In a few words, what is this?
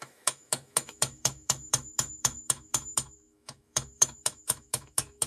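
piston pin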